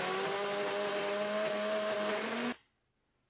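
Omniblend high-speed blender running, puréeing mango pieces and cashews into a smooth sauce; its motor whine rises slightly in pitch as the mix smooths out, then cuts off suddenly about two and a half seconds in.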